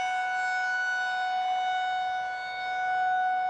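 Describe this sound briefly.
Federal Signal 2001-SRN rotating tornado siren sounding its steady alert signal: one unbroken tone held at a constant pitch.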